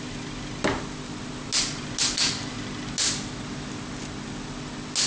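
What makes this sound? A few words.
tapping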